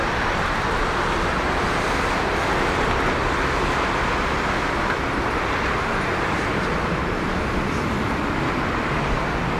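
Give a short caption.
Boeing 737-800's CFM56-7B turbofan engines running at idle thrust as the jet taxis and turns onto the runway.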